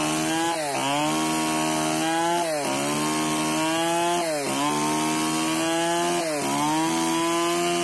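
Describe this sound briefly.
Two-stroke chainsaw ripping lengthwise through a log to slab it into boards, running at high revs under load.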